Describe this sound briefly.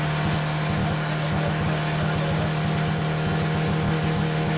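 Rally car engine running hard at speed, heard from inside the cabin over loud road and tyre noise.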